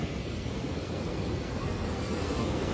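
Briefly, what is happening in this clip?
Heavy hurricane-swell surf breaking close to shore, a continuous rush of water that swells and eases as each wave breaks, with wind buffeting the microphone.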